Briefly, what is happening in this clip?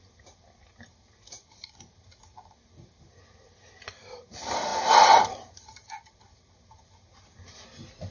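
Hands working on a plastic toy: scattered light clicks and taps.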